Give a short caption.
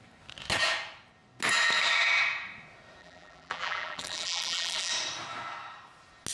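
Processed, reverberant sounds of a brush drawing ink across window glass: a light tap and a short hit early on.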